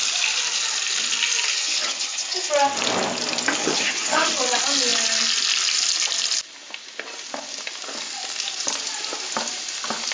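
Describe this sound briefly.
Potatoes and sliced onions sizzling steadily in a steel saucepan as they are stirred with a wooden spoon.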